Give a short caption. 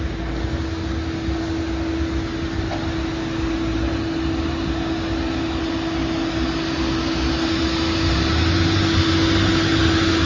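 Street traffic: road vehicles running and passing.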